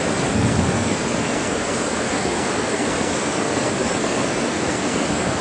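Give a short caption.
Steady rain falling, an even dense hiss.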